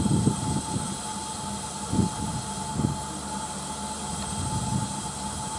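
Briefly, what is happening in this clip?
Narrow-gauge steam locomotive standing with steam hissing loudly.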